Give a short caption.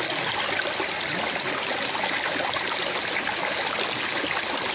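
Shallow mountain stream running and splashing over rocks.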